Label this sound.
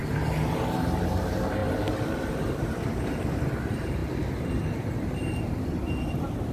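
road traffic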